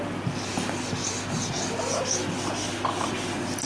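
Whiteboard duster rubbing across a whiteboard as the writing is wiped off: a faint series of rubbing strokes.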